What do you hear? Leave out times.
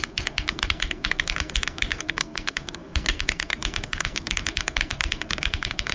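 Heavy typing on an AKKO ACR Pro Alice Plus mechanical keyboard with lubed Akko Crystal switches, a PC plate, gasket socks, case foam and ASA-profile keycaps: a fast, dense stream of keystrokes.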